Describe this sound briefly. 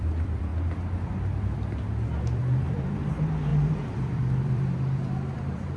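Street traffic with a heavy vehicle's engine.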